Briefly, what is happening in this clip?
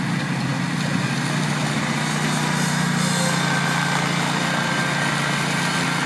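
Ventrac 4500K compact tractor's air-cooled 31 hp gas engine running steadily under load while its front mower cuts through tall grass and brush.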